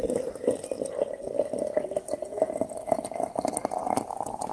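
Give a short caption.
Water poured from a metal kettle into a porcelain teapot of loose tea leaves to brew tea.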